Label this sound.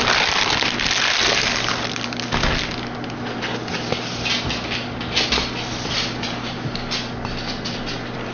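plastic mailer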